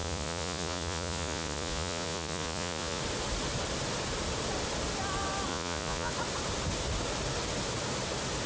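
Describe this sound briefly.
A waterfall pouring steadily: a continuous, even rush of falling water.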